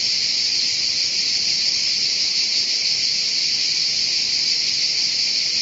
Вирпазар, Montenegro - Swamp near Virpazar
On my way to a camp near Virpazar, Montenegro, I stopped on the dusty road and listened to the sound of the swamp.